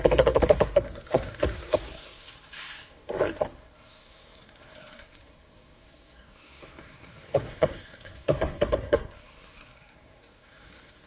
Lithuania, Vyzuonos, singing trees
some windfall and here are many pine-trees rubbing against each other